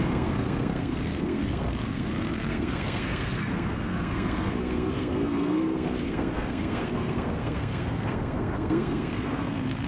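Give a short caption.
Yamaha YZ450FX dirt bike's single-cylinder four-stroke engine under hard riding, revving up and down again and again.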